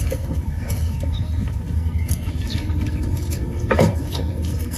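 A detection dog searching around a parked SUV: faint sniffing and scuffling with small clicks, over a steady low rumble. One sharper knock comes about four seconds in.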